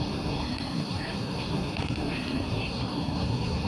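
Steady high-pitched insect chorus, with a few short sharp clicks about two seconds in.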